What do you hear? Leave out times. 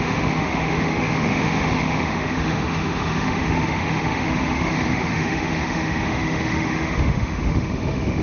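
John Deere S790 combine running while harvesting soybeans: a steady machine drone with a few held tones and a hiss.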